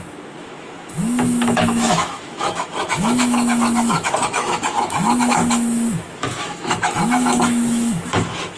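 Fabric shears cutting through lining cloth on a table, with rustling and scraping of the cloth and a few sharp clicks. Behind it a low hum pulses on and off about every second and a half.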